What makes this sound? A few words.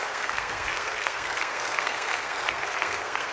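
audience applause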